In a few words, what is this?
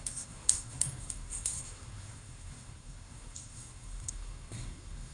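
hands handling clay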